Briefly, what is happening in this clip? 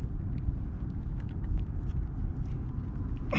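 Wind buffeting the microphone in a low, steady rumble.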